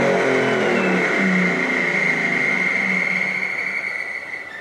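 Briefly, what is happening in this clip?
Nidec Unimotor brushless DC servo motors, coupled shaft to shaft, whining as they spin up under torque control to about 3,000 rpm.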